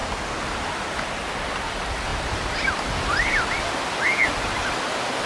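Surf washing onto the beach, a steady hiss of breaking waves. A few short, faint rising-and-falling calls sound in the middle.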